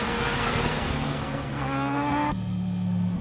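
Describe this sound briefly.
Motorcycle engines passing one after another, revving up and down through gear changes as they take the bends, the pitch rising on acceleration and falling as each bike goes by. The sound changes abruptly several times as one bike's pass gives way to the next.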